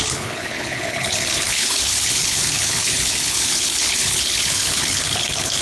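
Water running and splashing in a bathtub as the tub is rinsed down with a plastic cup, washing off sprayed-on all-purpose cleaner. Steady, slightly softer for about the first second.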